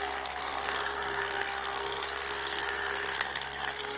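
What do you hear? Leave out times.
An industrial wood thickness planer running with a steady whining hum as a wooden board feeds through its cutterhead, with shavings spraying out.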